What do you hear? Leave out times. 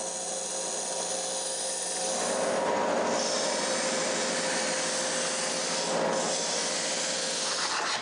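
Mastercraft benchtop narrow-belt sander running steadily while the edges of a carved wooden plaque are pressed against the belt and sanded smooth.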